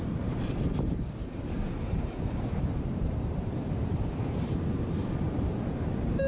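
Wind buffeting the microphone on a beach. Near the end, a metal detector gives a run of short, same-pitched beeps, about two or three a second, over a target.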